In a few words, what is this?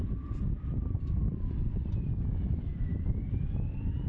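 siren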